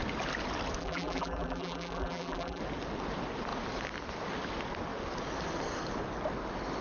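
Steady rush of fast river water close to the microphone, the river running high after a dam release.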